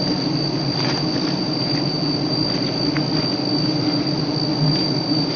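Bees from a hive being harvested buzzing steadily in a low, wavering drone, with a constant high-pitched insect call over it and a few faint clicks.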